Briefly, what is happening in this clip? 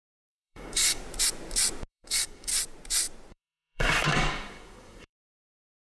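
A silicone pastry brush swishing egg wash onto the tops of baked pineapple cakes: six short, crisp strokes in two quick sets of three.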